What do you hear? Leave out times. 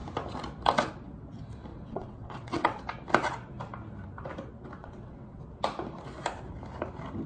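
Stiff plastic toy packaging being handled and worked open by hand.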